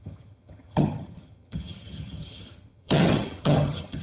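Three sharp thuds: one about a second in, then two louder ones close together near the end, with a brief rustle between.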